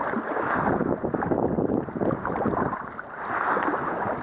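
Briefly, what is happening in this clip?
Water splashing and sloshing from kayak paddle strokes, mixed with wind rumbling on the camera microphone.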